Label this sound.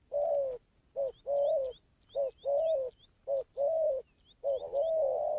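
dove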